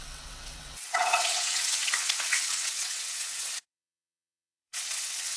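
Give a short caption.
Chopped onion going into hot oil in a frying pan with ginger and garlic.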